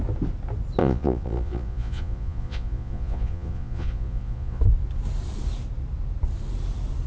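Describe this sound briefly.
Outdoor deck cleaning: scattered knocks and taps on wet wooden boards, flip-flop footsteps, and a couple of spells of stiff bristles scrubbing over a low steady rumble.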